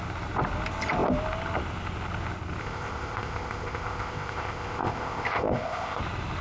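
Car windshield wipers making two passes about four seconds apart, heard from inside the cabin. Each pass is a few sharp knocks with a short rising squeal of the rubber blade on the wet glass, over a steady low hum.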